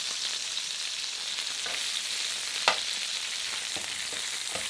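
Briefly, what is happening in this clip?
Veal sweetbreads frying in foaming butter in a frying pan and being basted with the hot butter: a steady sizzle, the butter kept foaming and not burnt.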